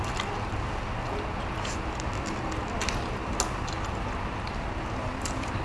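Steady rumbling background noise with scattered faint clicks and taps.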